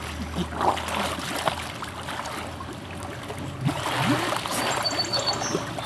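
Swimming-pool water sloshing and splashing as two people wrestle in it, the splashing growing heavier about three and a half seconds in.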